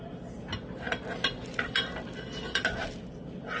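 A spoon clinking and knocking against a cooking pot while stirring: a string of light, irregular clinks.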